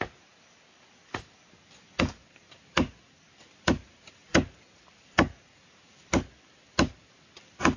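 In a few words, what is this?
wood chopping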